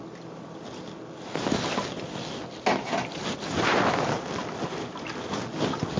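Vinegar sloshing and splashing in a glass baking dish as gloved hands rub and turn a whole raw fish in it to wash it, with one sharp knock about two and a half seconds in.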